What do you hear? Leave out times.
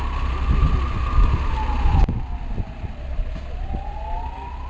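An emergency siren in a slow wail.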